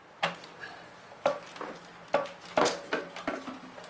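A handful of sharp plastic knocks and clatters, the loudest about two and a half seconds in, as the plastic intake air resonator and its PCV hose are worked loose and lifted off the throttle body.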